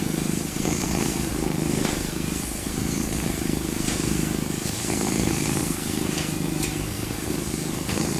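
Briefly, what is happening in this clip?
Tabby cat purring steadily while being stroked.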